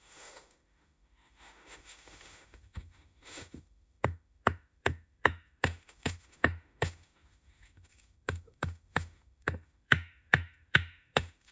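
A short log used as a mallet knocks a whittled wooden tent peg into the ground: about twenty sharp wood-on-wood knocks, two or three a second, in two runs with a short pause about halfway, the later knocks louder.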